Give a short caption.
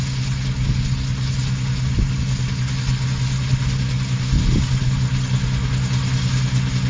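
SAMPO 2010 SR plot combine harvesting wheat: a steady engine hum with the whirr of its working machinery, growing louder as the combine comes closer.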